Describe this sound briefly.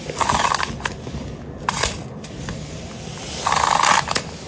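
Retractable tape measure being worked.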